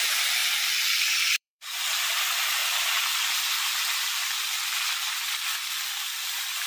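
Raw banana slices deep-frying in hot oil, sizzling hard as spoonfuls of salt-and-turmeric water are sprinkled into the oil. The sizzle cuts out for an instant about one and a half seconds in and stops abruptly shortly before the end.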